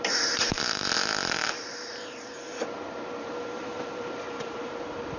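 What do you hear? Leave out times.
MIG welder laying two tack welds on a steel plate: two bursts.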